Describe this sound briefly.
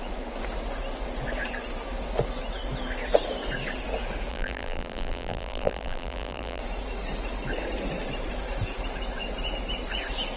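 Night chorus of crickets: a steady, evenly pulsed high trilling.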